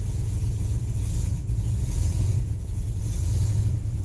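Ford 360 V8 of a 1974 F-100 pickup running just after catching on starting fluid, having sat unused for a while. A steady low engine note that swells twice, about one and a half seconds in and again near three and a half seconds.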